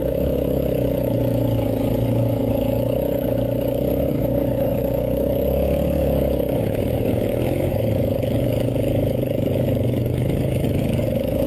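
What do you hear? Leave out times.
ATV engine running steadily under way, heard close up from the quad itself, its pitch rising and falling a little with the throttle.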